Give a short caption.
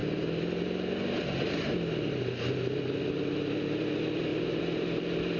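Scania 143's V8 diesel engine in a drag-racing truck, held at high revs in a burnout with the rear tyres spinning.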